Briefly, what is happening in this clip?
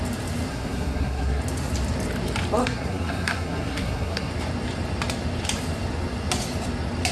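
Utensil scraping diced cooked meats out of a bowl into a stockpot of beans: scattered light scrapes and clicks.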